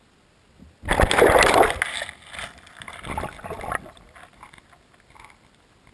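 Knocking and scraping against an underwater camera's housing. It starts suddenly about half a second in, is loudest for about a second, then turns to rustling and a few scattered clicks that fade out.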